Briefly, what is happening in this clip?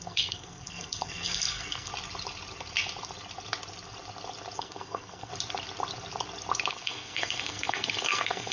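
Battered fish pieces deep-frying in hot oil, the first fry: a steady sizzle full of sharp crackles and pops.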